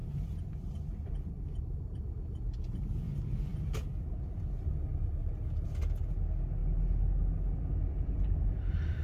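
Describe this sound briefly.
Volkswagen Vento being driven at city speed, heard from inside the cabin: steady low engine and road rumble, with a few faint sharp clicks.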